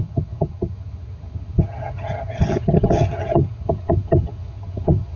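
Irregular muffled knocks and clicks picked up underwater as a Staurotypus musk turtle noses and bumps against the action camera, with a denser, sharper flurry about one and a half to three seconds in.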